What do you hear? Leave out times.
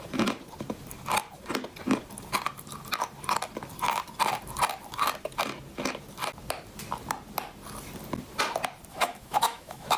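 A piece of eating chalk being bitten and chewed.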